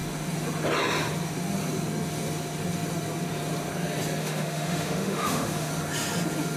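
A ball-track machine built of aluminium profiles and steel rails running with a steady low hum. There is a brief loud clatter about a second in and a few light clicks later on.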